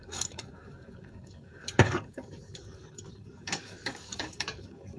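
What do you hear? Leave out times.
Scattered small clicks and knocks of plastic quick-connect fuel-line fittings being worked loose by hand from a diesel fuel filter.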